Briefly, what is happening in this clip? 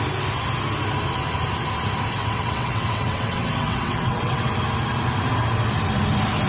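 Horizontal log saw running and cutting along a log.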